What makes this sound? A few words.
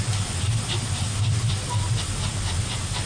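dog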